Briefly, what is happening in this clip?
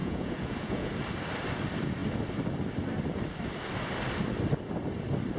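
River current rushing and splashing against the hull of a reaction cable ferry, with wind buffeting the microphone.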